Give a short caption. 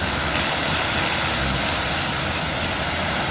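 Model gas turbine of a giant-scale RC Bell AH-1 Cobra helicopter running steadily with its main rotor turning: a constant high whine over a dense rush of turbine and rotor noise.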